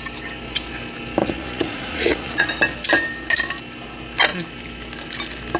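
Metal spoon clinking and tapping against a plate and dish in short, irregular strikes, clustered thickest around the middle.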